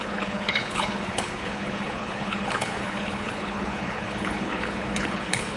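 Eating sounds: chewing, with scattered small clicks of chopsticks against a stainless steel pot of noodle soup, over a steady low hum.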